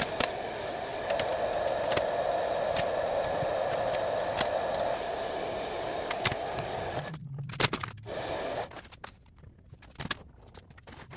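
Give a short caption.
Vinyl wrap film being stretched and smoothed with a squeegee over a golf cart's plastic body panel.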